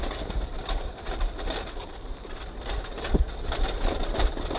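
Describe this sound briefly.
Continuous irregular crunching and clattering over a steady low rumble, the rough 'şakır şukur' rattle of travelling over a rough, leaf-strewn track.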